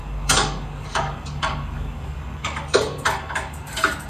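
Irregular clicks and light knocks from a 1UP bike tray being worked by hand as a bike is secured on it, the sharpest about three seconds in.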